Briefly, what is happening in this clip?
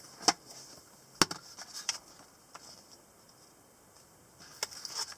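Unboxing handling noise: a cardboard box lid, a paper manual and a plastic device being moved by hand.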